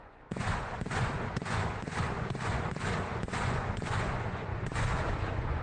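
Daytime salute fireworks: a rapid string of about a dozen sharp aerial shell bursts, two to three a second, each rolling off in a low echoing rumble. The loudest bang comes about five seconds in, and its rumble fades away after it.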